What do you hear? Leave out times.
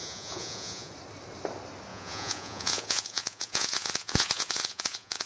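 Comet Victory ground fountain burning.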